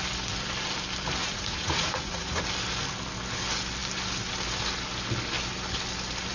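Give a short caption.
Bite-sized lamb pieces sizzling steadily in a hot nonstick frying pan, their juices cooked down.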